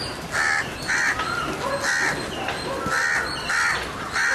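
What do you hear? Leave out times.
Crows cawing over and over, short harsh calls in runs of two to five, with a few fainter whistled calls from other birds in between.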